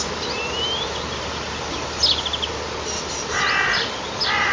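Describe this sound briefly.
Tits and house sparrows chirping and calling, with many short high chirps and quick trills.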